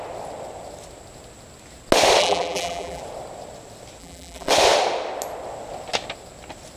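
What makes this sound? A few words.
pistol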